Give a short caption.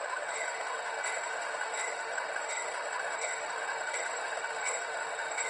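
ESU LokSound sound decoder in an HO-scale Athearn Genesis GP15-1 playing diesel locomotive sounds through its small speaker.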